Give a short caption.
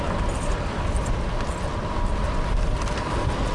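Wind rushing over an action camera's microphone while cycling along a road.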